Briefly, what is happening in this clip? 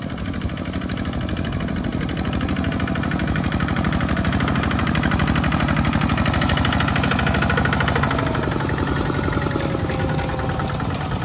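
Two-wheel walking tractor's single-cylinder diesel engine running steadily while pulling a loaded trailer through deep mud.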